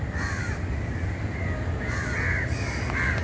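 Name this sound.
crow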